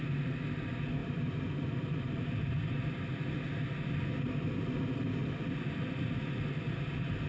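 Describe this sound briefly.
Steady rush of airflow around the canopy of a Twin Astir glider in flight, heard from inside the cockpit as an even, mostly low rumble.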